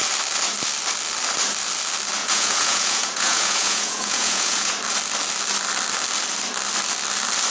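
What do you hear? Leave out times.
MIG welding arc sizzling and crackling as a bead is run around a square steel tubing joint, over a steady low hum.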